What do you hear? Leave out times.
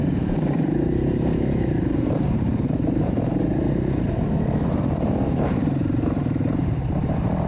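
KTM EXC-F four-stroke dirt bike engine revving up and down over and over.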